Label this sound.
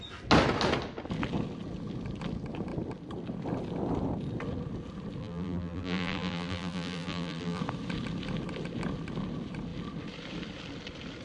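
bicycle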